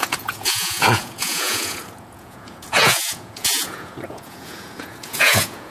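Garden hose spray nozzle squirting a boxer dog in short bursts of spray while the dog snaps at the water. It opens with a quick run of wet snapping clicks lasting about a second, then separate bursts of spray a few seconds apart.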